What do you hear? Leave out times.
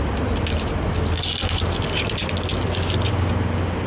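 Knife peeling the dry skin off an onion: short, scattered, papery crackles and scrapes.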